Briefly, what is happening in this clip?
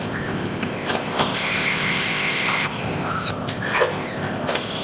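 Power tools running in short bursts on a motorcycle assembly line, driving fasteners, over a steady factory hum.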